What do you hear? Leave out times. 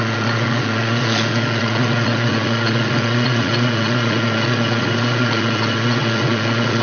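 Small metal lathe running at steady speed, its motor and spindle giving a constant low hum with a few steady higher whining tones, while a tap cuts threads in the spinning workpiece. An occasional faint tick sounds over the hum.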